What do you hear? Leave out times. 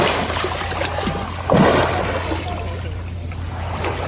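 A swimmer's front-crawl strokes splashing in shallow sea water.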